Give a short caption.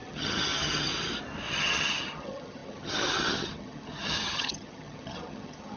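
Noisy breathing close to the microphone.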